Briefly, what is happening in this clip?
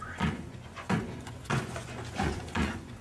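Steady, repeated blows against a brick wall as it is knocked apart by hand.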